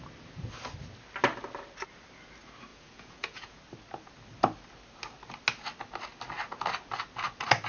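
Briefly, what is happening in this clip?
Plastic clicking, tapping and scraping as a small tool is worked around the cones of a Dyson DC62 vacuum's cyclone assembly and the assembly is turned in the hands. Irregular sharp clicks, with stretches of quick scratching and a few dull handling bumps.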